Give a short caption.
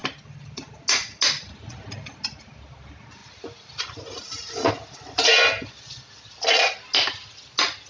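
Spatula scraping and clinking against a metal kadhai, stirring cashews, almonds, raisins and coconut slices as they roast lightly in a little oil.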